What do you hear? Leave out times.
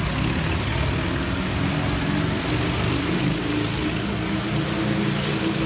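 Stunt motorcycle engines running loudly and steadily inside the wooden drum of a Wall of Death, as the riders get ready to ride the wall.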